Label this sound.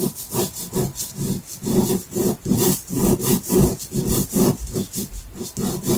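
pen on paper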